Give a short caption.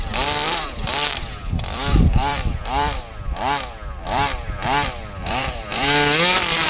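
23cc two-stroke gas engine of an RC bigfoot monster truck with a DDM expansion pipe, revving up and down in repeated throttle bursts.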